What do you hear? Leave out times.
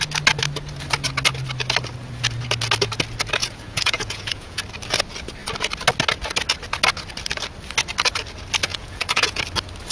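A long-handled digging tool chopping and scraping into stony soil at the bottom of a small hole, an irregular run of sharp knocks and scrapes. The ground is hard and full of bits of rock.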